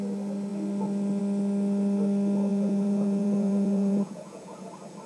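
Steady low electrical hum from the playback of a water-damaged VHS tape, cutting off suddenly about three and a half seconds in and leaving a faint crackle.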